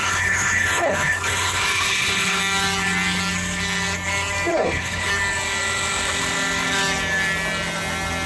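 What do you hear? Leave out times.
Dremel pet nail grinder running at a steady whine while a puppy's nails are ground.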